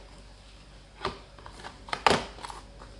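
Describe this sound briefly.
Cardboard carton of Hot In Cream being handled: scattered clicks, taps and crinkles as the box is turned over in the hands.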